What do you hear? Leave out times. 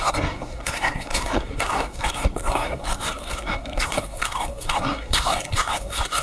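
Pink crushed ice being bitten and chewed close to the microphone: a dense run of crisp crunches.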